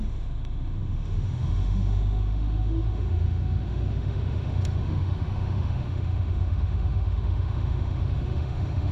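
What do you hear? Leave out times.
Interior of an Isuzu Erga city bus: the diesel engine runs low and steady.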